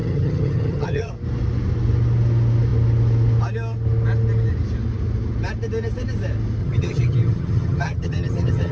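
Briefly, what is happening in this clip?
Honda Civic's engine droning steadily under load at motorway speed, heard from inside the cabin.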